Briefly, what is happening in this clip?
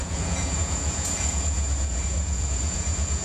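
Two EMD diesel locomotives, a Norfolk Southern SD45-2 with a 20-cylinder engine and a CSX SD40-2 with a 16-cylinder engine, pulling a freight train past at close range with a heavy, steady engine rumble.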